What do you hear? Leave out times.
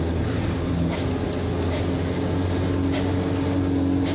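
Box truck's engine running, heard from inside the cab.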